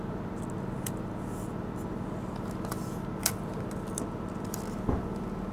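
Light clicks and taps of clear adhesive tape being handled and pressed down onto a steel plate by hand, with a soft knock about four and a half seconds in, over a steady low hum.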